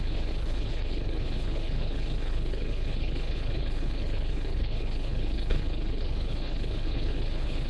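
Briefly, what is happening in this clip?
Loud, steady rotor and engine noise inside the cabin of an AgustaWestland AW109 twin-turbine helicopter in flight: a constant deep drone with a few faint steady high tones above it.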